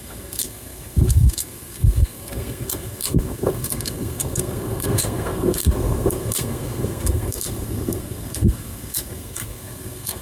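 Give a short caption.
Glossy pages of a thick photobook being turned by hand: quiet, irregular paper clicks and soft thumps as each page is flipped and laid down.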